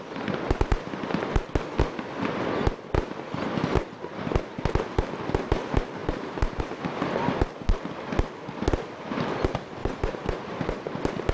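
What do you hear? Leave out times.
Fireworks display.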